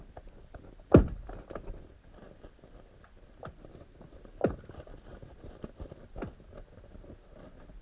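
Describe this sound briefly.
Muffled knocks and clicks, scattered and irregular, heard through a camera submerged under the ice, over a low steady rumble.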